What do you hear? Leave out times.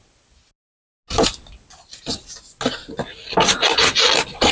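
Small scissors snipping around flower heads stamped on cardstock, in short, quick cuts.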